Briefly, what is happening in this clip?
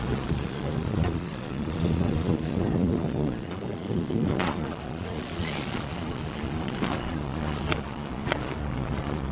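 Metal shopping cart rolling across asphalt, its wheels rumbling, with occasional sharp clicks and rattles. Wind buffets the microphone throughout.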